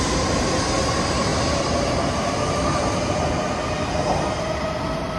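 Shinkansen bullet train running on the rails: a steady rushing rumble with faint steady whining tones over it, slowly getting quieter.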